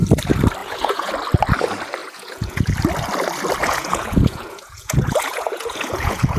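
Water splashing and sloshing in irregular strokes as a long wooden boat is pushed off from the bank with a pole.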